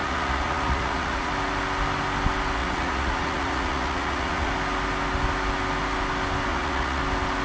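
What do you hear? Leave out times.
Steady mechanical hum and hiss with a few constant pitches, unchanging throughout.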